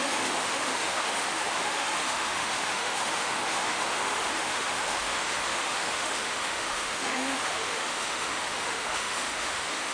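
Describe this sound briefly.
Steady rain falling.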